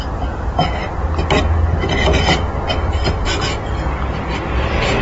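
Wooden dowel pin rubbing and knocking against a notched wooden bracket as it is slid into the slot, a scatter of small scrapes and clicks over a low steady hum.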